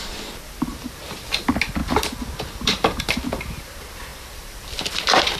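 Two cats scuffling, with quick light taps and knocks of paws and claws on a wooden stool and floor, then one louder knock a little past four and a half seconds in.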